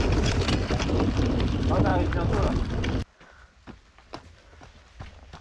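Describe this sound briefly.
Mountain bike riding on a forest singletrack.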